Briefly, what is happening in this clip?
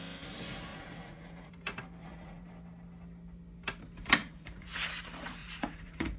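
Fletcher mat cutter being worked by hand.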